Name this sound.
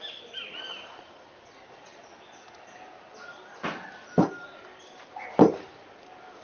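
wood thud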